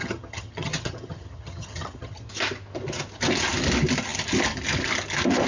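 Rummaging through craft supplies: packets crinkling and rustling, with scattered small clicks and knocks that grow busier in the second half.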